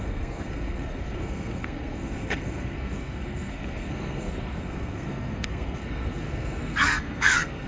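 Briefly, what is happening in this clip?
Steady rushing noise of water pouring over the dam's spillway, with a low rumble underneath.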